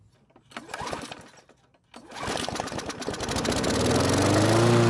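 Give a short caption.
Briggs & Stratton push-mower engine.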